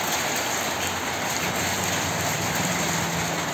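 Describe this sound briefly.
Rain falling steadily, an even hiss that holds at the same level without let-up.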